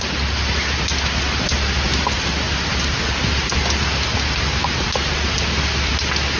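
Scattered sharp clicks and pops, a dozen or so at uneven intervals, over a steady low rumble that cuts off at the end.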